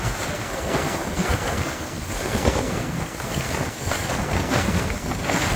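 Strong wind buffeting the phone's microphone on the open deck of a moving boat: a loud, uneven rumble of gusts with no let-up.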